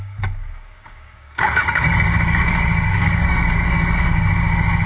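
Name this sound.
motorcycle engine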